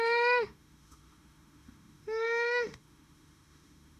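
A baby's high, held vocal squeals: two long calls on a steady pitch, one at the start and one a little past two seconds in.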